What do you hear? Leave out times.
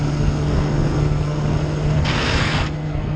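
Motorcycle engine running at a steady cruising speed, holding one even pitch, with wind rushing over the microphone.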